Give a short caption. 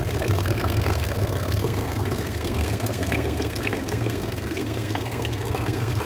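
Water from a leaking 1.5-inch cold water line above the ceiling runs down in a steady stream and splashes into a plastic trash can holding water. It is still trickling with the water shut off: the valves are not fully stopping the flow.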